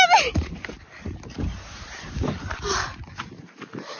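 A child's high-pitched shriek cuts off within the first half second. Then come soft, irregular footsteps on wood-chip mulch.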